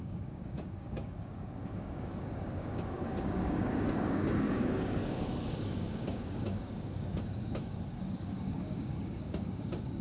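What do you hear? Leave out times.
New Inka passenger coaches rolling slowly past on the rails: a steady rumble of wheels on track, with scattered sharp clicks.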